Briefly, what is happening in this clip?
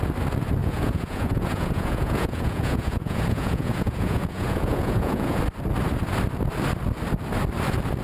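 Heavy wind noise buffeting the microphone of a camera riding on a moving scooter, with the scooter's engine and road noise running beneath it.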